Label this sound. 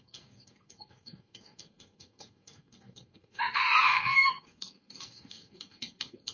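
rooster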